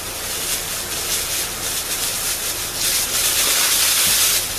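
Clear plastic bag crinkling and rustling as it is pulled open around a plush toy, faint at first and loudest between about three and four and a half seconds in.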